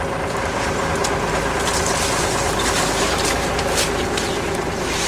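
Small fishing boat's engine running at a steady hum.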